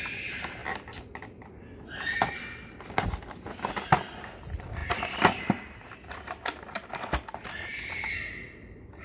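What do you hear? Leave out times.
Cardboard box and clear plastic packaging being handled: irregular clicks, taps and crinkling as the box is tipped, its inner tray slid out and the plastic bag holding the figure is handled, with a few short squeaks of plastic rubbing.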